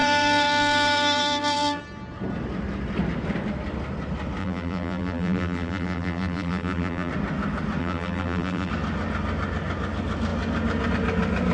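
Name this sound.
diesel locomotive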